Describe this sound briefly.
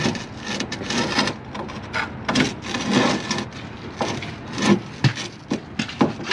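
Steel brick trowel scraping and tapping on clay bricks and mortar while a brick is laid and mortar packed into a tight joint: irregular scrapes and sharp knocks throughout.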